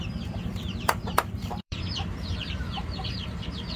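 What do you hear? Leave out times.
Chickens clucking and cheeping with rapid high chirps, over a steady low background hum.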